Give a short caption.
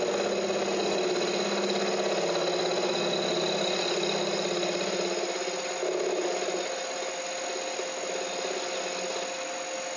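CNC milling machine spindle running, with an end mill cutting through the MIG weld that fills an old hole in a transmission bellhousing.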